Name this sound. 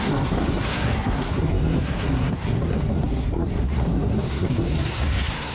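wind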